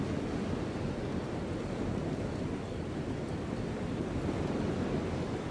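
Ocean surf washing on a beach: a steady rushing noise of breaking waves.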